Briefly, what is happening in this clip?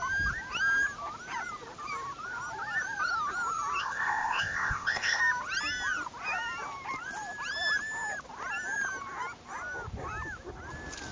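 A litter of 18-day-old Dalmatian puppies whimpering and squealing together: many short, high, rising-and-falling cries overlapping almost without pause.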